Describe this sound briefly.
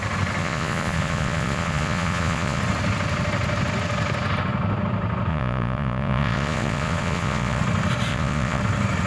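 Several large adventure motorcycles running at low revs as they ride slowly past one after another on a gravel road, making a loud, steady, dense engine rumble.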